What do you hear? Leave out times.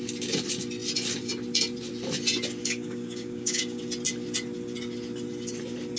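Scattered light clicks and taps of small metal parts being handled on a steel linear rail, over a steady low hum.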